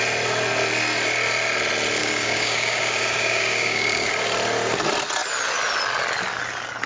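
Electric power tool running at full speed as it cuts into a refrigerator's metal casing. It is let off about five seconds in, and its motor winds down with a falling whine until it stops near the end.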